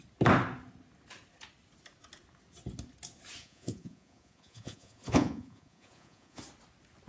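Wooden blocks and a Victor phonograph spring motor being set down on a workbench: a loud wooden knock about half a second in and another about five and a half seconds in, with light clicks and handling between.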